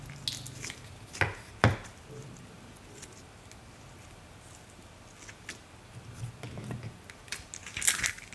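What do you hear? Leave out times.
Slime being stretched and squeezed by hand, giving sporadic sticky clicks and pops with quiet gaps between.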